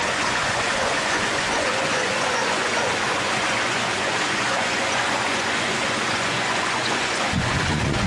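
Swimming pool water running steadily into the overflow gutter along the pool edge, a continuous rushing hiss. Near the end, wind starts buffeting the microphone in low rumbles.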